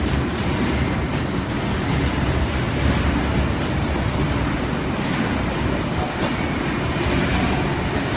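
V-set double-deck intercity electric train running past below, with steady rolling noise and its wheels clicking over the rail joints as it departs.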